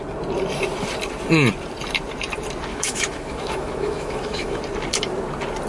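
A person eating fettuccine Alfredo with cheesy chicken parmesan: a loud slurp of noodles right at the start, then a short falling 'mm' from the voice about one and a half seconds in. After that comes quiet chewing with small sharp mouth and fork clicks.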